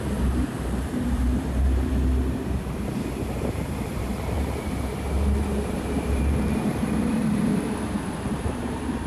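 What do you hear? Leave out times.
Northern Ireland Railways Class 3000 diesel multiple unit running at the platform with a steady low engine rumble.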